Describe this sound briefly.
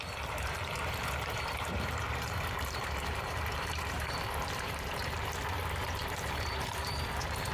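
Small homemade tabletop fountain running: water bubbling out of the top spout and trickling and splashing down into a stone-filled basin, steady throughout, with a low steady hum underneath.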